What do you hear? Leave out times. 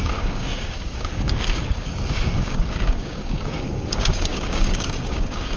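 Wind buffeting the microphone over the rumble of a downhill mountain bike's tyres on a dry dirt trail at speed, with sharp knocks and rattles from the bike over bumps.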